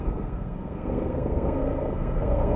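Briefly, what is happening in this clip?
A vehicle engine accelerating several times.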